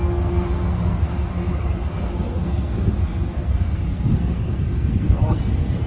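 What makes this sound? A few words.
freight train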